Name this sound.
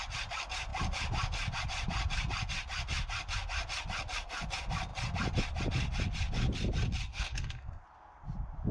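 hacksaw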